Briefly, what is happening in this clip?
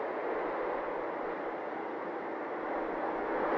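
Steady rumbling clatter of a roller coaster train running along its wooden track.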